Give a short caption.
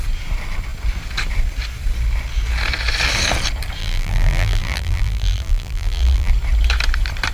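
Steady low rumble of wind buffeting the microphone of a camera riding a chairlift.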